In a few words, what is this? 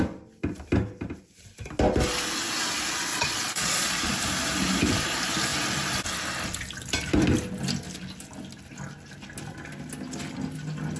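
water tap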